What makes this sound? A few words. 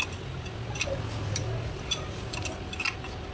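hand tool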